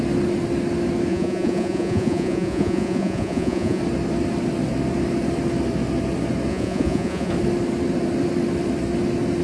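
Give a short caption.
JCB backhoe loader's diesel engine running steadily under working load as the backhoe arm digs through landslide soil, a constant drone with a steady hum.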